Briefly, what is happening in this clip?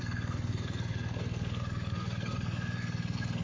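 BMW R 1250 GS Adventure's boxer twin engine idling steadily.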